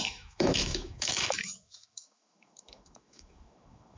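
Needle-nose pliers gripping and bending stiff wire into a loop: three short, harsh scraping crunches in the first second and a half, then near quiet.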